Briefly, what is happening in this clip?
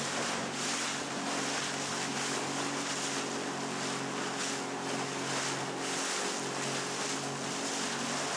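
Motor of a very small open boat running steadily under way, a constant drone, with a dense rush of wind and water over it.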